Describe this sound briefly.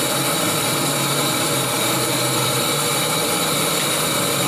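Backpacking canister gas stove burner running steadily, an even hiss, heating a pot of water that is still well short of the boil.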